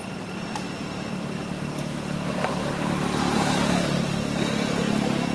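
A motor vehicle passing by, its engine and tyre noise growing louder to about four seconds in and then slowly fading, over a steady high-pitched hum.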